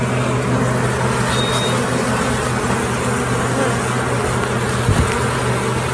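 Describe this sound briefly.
Honey bee swarm buzzing steadily as the last bees are smoked toward a nuc box entrance.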